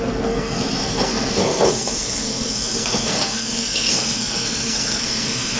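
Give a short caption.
Sizzling chicken and vegetables hissing on a hot sizzling plate as its metal cover comes off.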